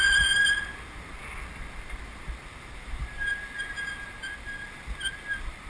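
Bicycle brakes squealing in a high, steady tone as the bike slows to a stop: loud for about a second at first, then fainter and broken up in the second half.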